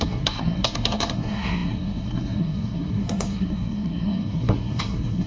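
Computer keyboard typing: a quick run of keystrokes entering a six-digit two-factor authentication code, then a few single clicks, over a steady low hum.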